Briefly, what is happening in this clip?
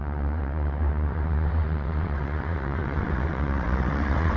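Road traffic going by.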